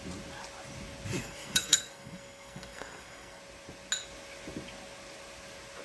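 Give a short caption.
Metal spoon clinking and scraping against a ceramic bowl while eating, with a handful of sharp, ringing clinks spread through.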